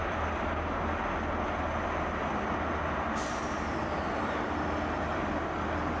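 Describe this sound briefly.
A GWR High Speed Train's Class 43 diesel power cars running as the train moves slowly along the platform, giving a steady low engine drone.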